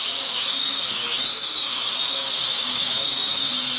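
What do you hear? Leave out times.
Syma X5HW toy quadcopter hovering, its four small coreless brushed motors and propellers giving a steady high-pitched whine.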